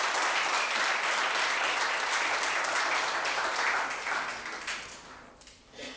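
Audience applauding at the end of a talk, steady at first, then fading away over about three and a half to five and a half seconds in.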